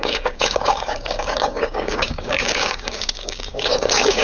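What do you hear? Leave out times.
Close-miked eating: repeated crunching bites into crispy spicy fried chicken, with wet chewing between the crackles.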